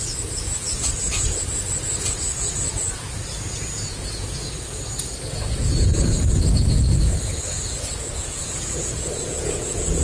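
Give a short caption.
Crickets trilling faintly in a high, rapid pulse, with short breaks.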